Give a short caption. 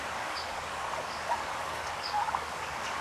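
Wild turkeys making a few soft, short calls while foraging, with scattered faint high chirps.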